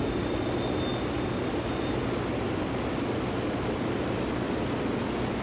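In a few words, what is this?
aircraft engines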